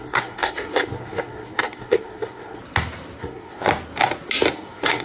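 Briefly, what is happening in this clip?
Dry chalk bitten and chewed close to the microphone: irregular sharp crunches, some single loud cracks and stretches of quick, dense crunching.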